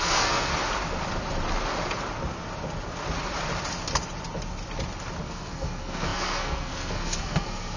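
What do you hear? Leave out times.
Hurricane-force wind gusting hard around a truck, heard from inside the cab, with driving rain.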